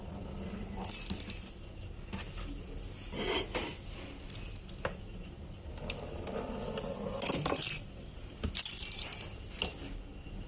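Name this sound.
pastry cutter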